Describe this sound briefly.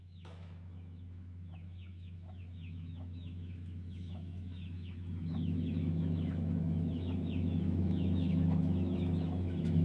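Chickens clucking, with many short high falling chirps over a steady low drone, fading in and growing louder.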